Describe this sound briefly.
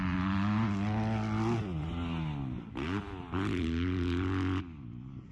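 Motocross dirt bike engines revving and shifting gears as the bikes ride round a dirt track, their pitch climbing and falling over and over.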